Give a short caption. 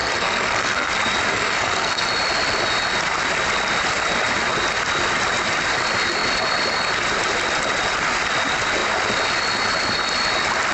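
Steady rushing of a river, loud and unbroken.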